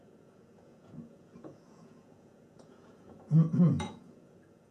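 Paintbrush rinsed in a glass water bowl, clinking and knocking against the glass three times in quick succession about three and a half seconds in, after a couple of faint taps.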